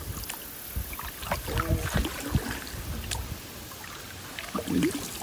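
Canoe moving across a calm pond: soft paddling and water sounds with a few light knocks, over a low rumble.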